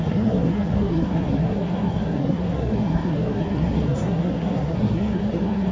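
Steady low machine hum, like a kitchen fan or appliance running, with one faint tick about three and a half seconds in.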